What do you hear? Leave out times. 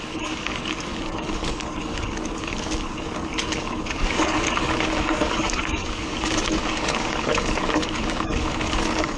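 Mountain bike on a dirt road, the rear freehub giving a steady ratcheting buzz while the rider coasts, over a rattle of tyres on loose gravel and the bike's parts, with sharp knocks from bumps.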